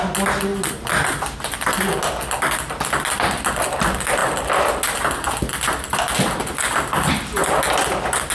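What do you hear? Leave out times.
Table tennis multiball practice: a rapid, irregular run of sharp clicks as celluloid-type plastic balls are struck by rubber-faced paddles and bounce on a STIGA table.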